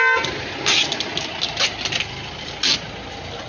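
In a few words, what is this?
horn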